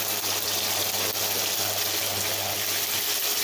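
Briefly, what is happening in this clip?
Green beans with onion and garlic sizzling steadily in hot oil in a pan while being tossed with two wooden spatulas, with a few light scrapes and taps of the spatulas.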